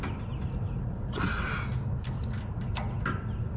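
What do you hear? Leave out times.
Steel combination wrench clicking and clinking against a tight oil drain plug on a Kohler engine, the plug still at factory torque.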